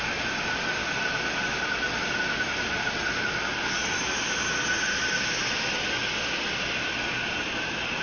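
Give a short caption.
Hanshin marine diesel main engine running in a ship's engine room: a steady, loud machinery drone with a constant high-pitched whine above it.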